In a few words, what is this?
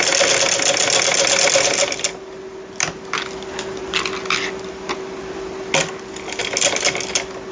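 sewing machine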